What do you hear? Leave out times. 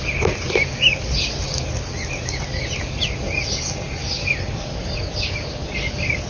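Ducklings peeping faintly, many short high chirps throughout.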